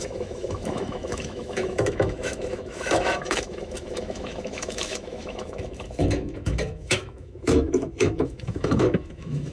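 Naan frying in butter in a skillet on a propane camp stove, sizzling, with scattered clinks of tongs against the pan and plate. Sharp knocks come twice, about seven and a half seconds in.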